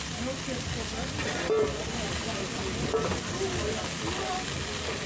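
Pieces of chicken sizzling in a nonstick frying pan, stirred and scraped with a slotted plastic spatula. The spatula knocks sharply against the pan twice, a little under two seconds in and again about three seconds in.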